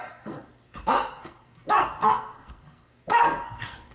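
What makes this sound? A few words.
dog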